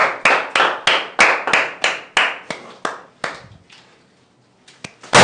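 One person clapping steadily, about three claps a second, fading out after about three and a half seconds. Near the end comes a single loud burst: a confetti popper going off.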